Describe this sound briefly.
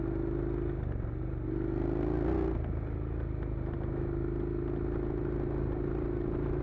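Honda NC700's parallel-twin engine pulling the motorcycle along a gravel track.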